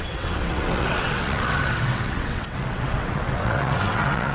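Honda CBR150R's single-cylinder engine idling steadily through a full-carbon F2Racing aftermarket exhaust, with a deep bass note. A single short click sounds a little before three seconds in.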